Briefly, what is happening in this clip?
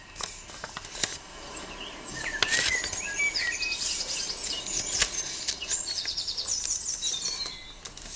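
Small birds chirping and trilling repeatedly in the background, mixed with the short crackles and rustles of paper being folded and creased by hand.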